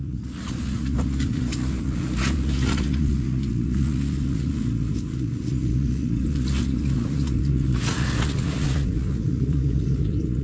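A steady low engine drone, like a motor running close by, under intermittent rustling and handling noise from clothing and fishing gear.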